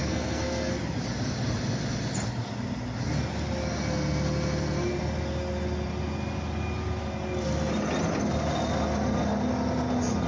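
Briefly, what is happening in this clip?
Demolition excavator's diesel engine running while its long-reach boom and crusher attachment move.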